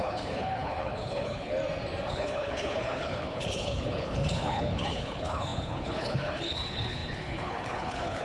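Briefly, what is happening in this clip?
Live sound of a basketball game in a gym: a basketball dribbled on the hardwood floor over steady crowd chatter, with a few short high sneaker squeaks.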